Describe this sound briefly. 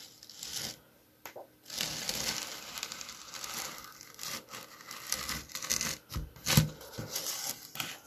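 Fingers handling a Birkenstock Madrid Big Buckle sandal, rubbing and scraping along the strap and cork-soled footbed in irregular rustling bursts with short pauses.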